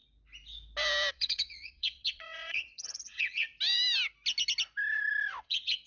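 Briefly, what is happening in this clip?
Hybrid Nias × Suren starling (jalak) singing continuously: a fast, varied run of slurred whistles, trills, chirps and clicks with mimicked phrases worked in.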